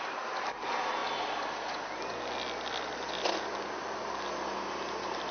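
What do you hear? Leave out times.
Road and engine noise heard from inside a car moving slowly.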